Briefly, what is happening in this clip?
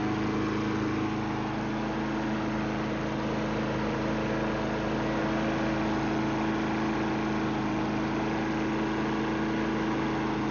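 Craftsman push mower's single-cylinder engine running steadily at a governed speed of about 3,200 rpm, faster than the roughly 3,000 wanted. Bending the governor spring tab makes no change in the speed, because a bent tab on the throttle arm is catching on the carburetor.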